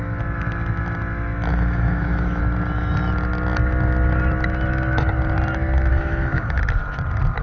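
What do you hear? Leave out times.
Motorboat engine running at speed over a heavy rumble of water and wind.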